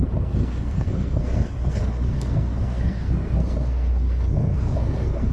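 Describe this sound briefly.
Steady low drone of a sportfishing boat's engine, with wind buffeting the microphone and sea water washing along the hull.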